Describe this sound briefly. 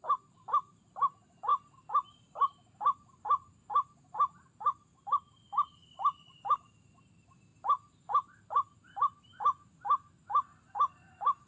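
White-breasted waterhen call.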